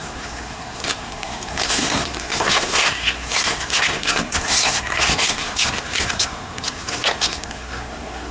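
Rapid scratching and rustling against cardboard, a dense run of sharp scrapes and clicks starting about one and a half seconds in, loudest near the middle, and dying away near the end.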